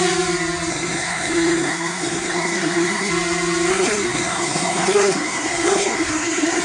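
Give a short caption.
Small quadcopter drone's propeller motors spinning up for take-off.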